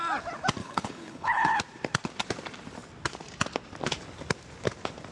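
Firecrackers going off in a rapid, irregular string of sharp cracks, with two short high-pitched yells in the first two seconds. After about two seconds the cracks come quieter and further apart.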